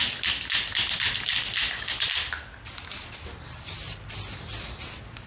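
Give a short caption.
Aerosol spray-paint can hissing in many short bursts as strokes are sprayed.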